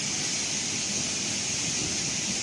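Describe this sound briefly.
Courtallam Main Falls in flood, heavy water plunging onto rock and a paved pool.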